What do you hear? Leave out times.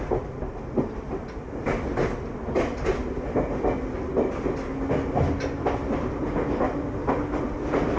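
Ryutetsu 5000-series electric train, recorded from inside the motor car KuMoHa 5001, running on jointed track: steady rumble with wheels clicking over the rail joints.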